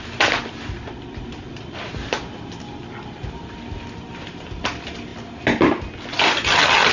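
Brown kraft paper and plastic wrapping crinkling as taped packaging is pulled off by hand. There are a few sharp crackles spread through, then a longer spell of rustling near the end.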